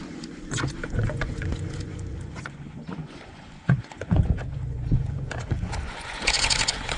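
Noises of a small fishing boat on the water: a low rumble, a sharp knock against the boat about three and a half seconds in followed by a few smaller knocks, and a brief hiss near the end.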